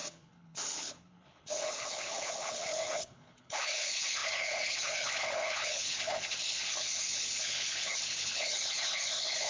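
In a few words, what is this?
air tool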